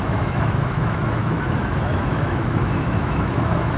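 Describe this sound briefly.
Steady low rumble of outdoor background noise with no distinct events.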